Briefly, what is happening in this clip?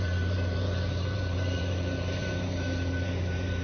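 Diesel-hauled commuter train passing slowly through a grade crossing: the locomotive's engine gives a loud, steady low drone under the noise of the moving cars.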